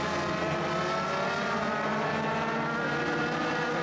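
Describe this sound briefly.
Several dirt-track race car engines running together, their pitches rising and falling and overlapping as the cars rev and lift around the oval.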